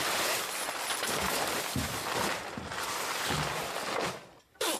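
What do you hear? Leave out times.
Irregular handling noises: scraping, rustling and light clinks in short bursts with pauses between, as gear is moved about.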